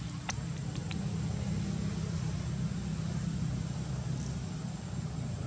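A steady low motor hum, like an engine running nearby, with a thin high steady tone above it and a few faint clicks.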